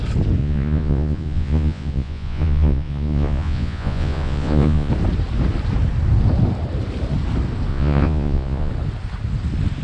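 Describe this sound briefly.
Wind buffeting an action-camera microphone in gusts, a heavy low rumble, with small waves washing against a rocky lakeshore underneath.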